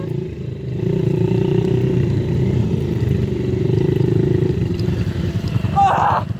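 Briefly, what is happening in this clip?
Four-wheeler (ATV) engine running steadily at low speed. A few brief shouts or calls break in.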